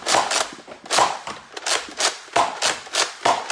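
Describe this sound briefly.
Nerf Rival Hades pump-action, spring-powered blaster slam-firing: the pump is worked rapidly with the trigger held, each stroke ending in a sharp plastic clack as the spring releases a round.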